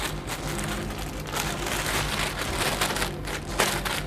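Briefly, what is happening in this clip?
Clear plastic bag crinkling and rustling as it is handled, in irregular crackles, over the steady low hum of a 2009 Orion VII transit bus standing with its engine running.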